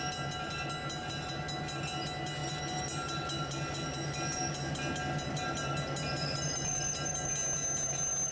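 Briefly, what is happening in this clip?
EMD GP7 diesel locomotive with its 16-cylinder 567 engine approaching at low speed, its engine and rolling sound growing louder as it nears.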